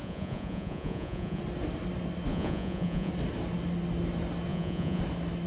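Arc One electric boat running at about 40 mph: a steady rush of wind over the windshield and water past the hull, with a steady low hum underneath and no engine noise.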